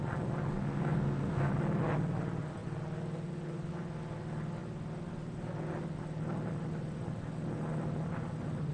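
Grumman F8F Bearcat's radial piston engine running steadily in flight, a continuous loud propeller drone.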